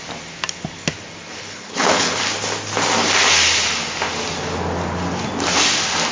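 Nylon fabric of a roll-top compression dry bag rustling and crinkling as it is squeezed and folded by hand, in several uneven surges starting about two seconds in. A few light clicks and taps come before it.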